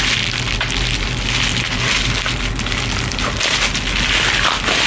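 Plastic shrink wrap crinkling and crackling as it is pulled and peeled off a palette box by hand, with many small snaps.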